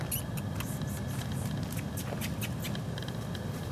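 Footsteps of a person and a Scottish Deerhound puppy on gravel and grass: scattered light, sharp crunches and clicks over a steady low rumble.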